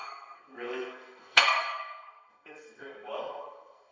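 A plate-loaded homemade axle bar, a barbell sleeved in galvanized pipe, set down about one and a half seconds in: a single sharp clank of metal with a ringing tail.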